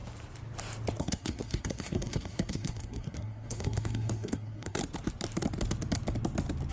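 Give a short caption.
Typing on a computer keyboard: a run of quick, irregular keystrokes with short pauses between bursts of words.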